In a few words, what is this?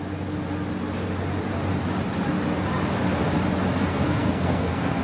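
engine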